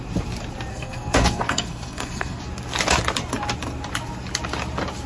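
Paper records being handled on a counter, with a few sharp clicks and taps of small objects among them, the loudest a little over half a second in and again about two and a half seconds in.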